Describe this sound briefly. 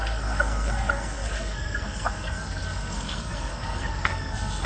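Roosters crowing.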